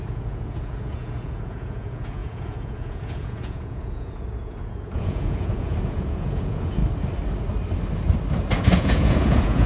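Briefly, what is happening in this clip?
A passing train.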